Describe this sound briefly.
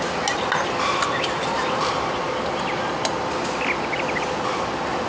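Handling of glued PVC pipe fittings, a slice valve and heater union being turned and pushed together by gloved hands.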